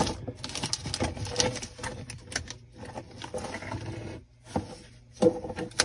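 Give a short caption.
A Canon AE-1 35 mm film SLR and its strap being handled and turned over in the hands.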